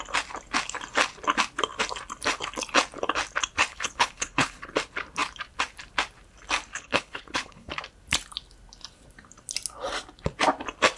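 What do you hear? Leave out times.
Close-miked chewing of raw whitebait (silchi) sashimi mixed with seasoned raw vegetables.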